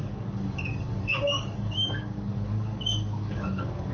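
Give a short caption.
Knocks and clunks of a heavy bullbar being lifted and slid onto a 2010 Toyota Hilux's front mounting plates.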